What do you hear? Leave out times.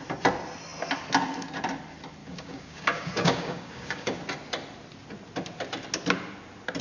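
Irregular metallic clicks, taps and short rattles of a hand tool working against sheet-metal and regulator parts inside a car door.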